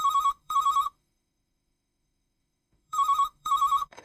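Telephone ringing with a double ring: two short warbling rings, a pause of about two seconds, then two more rings.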